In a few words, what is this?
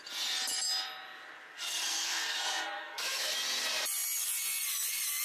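file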